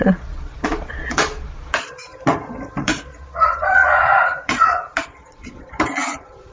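A metal ladle knocking and scraping against an aluminium pot while meatballs are stirred in water, a series of light irregular clinks. About three and a half seconds in, a rough call about a second long sounds in the background.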